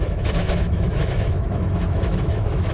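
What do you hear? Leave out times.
Steady wind rumble on the microphone of a bicycle-mounted action camera during the ride, with tyre and path noise and scattered small clicks and knocks from bumps.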